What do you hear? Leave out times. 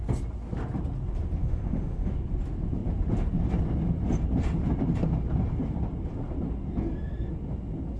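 Hankyu 3000 series electric train running.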